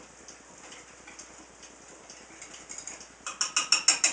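Pancake batter being beaten by hand with a utensil in a mixing bowl: faint light ticking at first, then, about three and a half seconds in, a rapid run of clicks against the bowl, about seven a second.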